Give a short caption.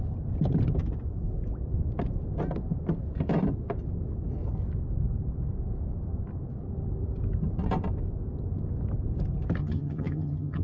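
Wind rumbling on the microphone, with a dozen or so irregular knocks and clicks from fishing gear being handled on a kayak while a fish is landed.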